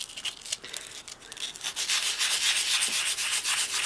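Hand sanding of the dried white coating on a doll's head with a fresh piece of sandpaper. It starts as light, scattered rubbing, then from about halfway in turns into fast, steady back-and-forth strokes that are louder.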